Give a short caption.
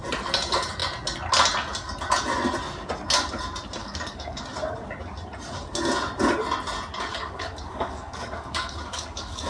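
Golden retriever eating dry kibble from a stainless steel bowl: irregular crunching and chewing, with kibble clattering against the metal bowl.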